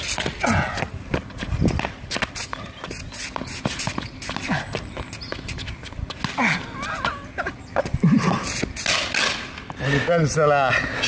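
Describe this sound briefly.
Irregular sharp knocks of a ball being struck and bouncing during a rally, mixed with footsteps on the court.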